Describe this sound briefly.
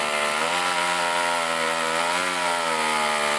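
Vintage two-man chainsaw running under load as it cuts through a log.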